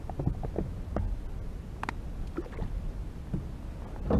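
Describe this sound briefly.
Water lapping and plashing against a tandem fishing kayak's hull, with small irregular splashes and light knocks on the hull.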